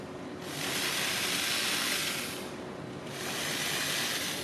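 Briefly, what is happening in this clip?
Cordless drill running and boring small holes into a plywood panel.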